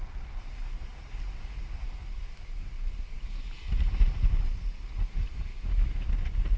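Wind buffeting the microphone on a sailing yacht's deck, a gusty low rumble, with the sea rushing along the hull. The wind rumble grows louder about three and a half seconds in.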